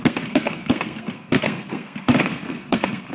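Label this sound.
firework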